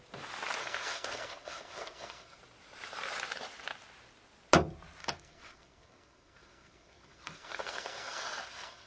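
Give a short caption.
Camping gear being handled in a small van's cargo area: irregular rustling of clothing and fabric.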